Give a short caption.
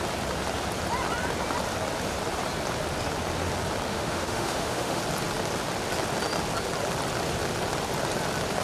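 Steady rushing of a swollen river in flood, its fast brown water churning past the bank.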